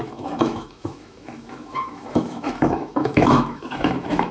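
Cardboard game box being handled and shifted on a wooden table: soft scrapes and light knocks, getting louder and busier in the last couple of seconds.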